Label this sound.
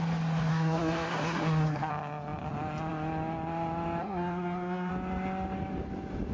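rally car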